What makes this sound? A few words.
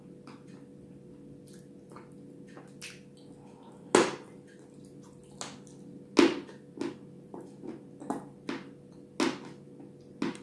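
chewing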